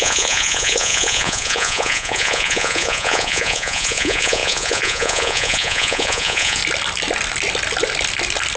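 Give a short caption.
Rainwater falling from above into a plastic tub already full of water: continuous splashing made of many small drop impacts, steady throughout.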